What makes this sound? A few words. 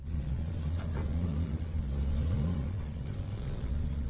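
truck engine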